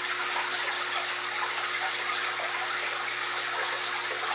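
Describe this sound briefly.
Aquarium water running and trickling steadily, with a faint steady hum underneath.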